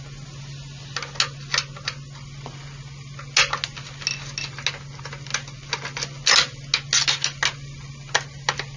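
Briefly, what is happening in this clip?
Scattered small clicks and taps of a Phillips screwdriver working screws out of a circuit breaker's plastic secondary mounting bracket, and of the bracket being handled. The clicks come in small clusters over a steady low hum.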